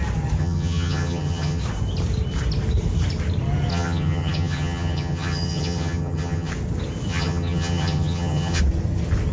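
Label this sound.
goat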